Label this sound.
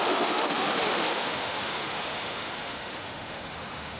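waves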